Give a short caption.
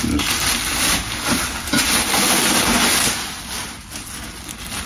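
Clear plastic wrapping crinkling and rustling as it is pulled off a piece of armour, with several sharper crackles.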